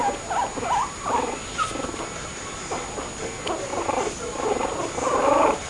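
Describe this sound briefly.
Two-week-old puppies cooing like pigeons.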